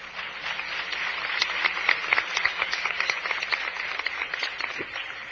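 Audience applauding, swelling after about half a second and fading toward the end.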